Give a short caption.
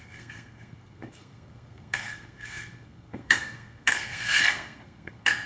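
Steel fencing blades clinking and scraping against each other in quick exchanges of parries and hits.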